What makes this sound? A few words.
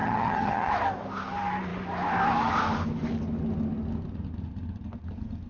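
car tyres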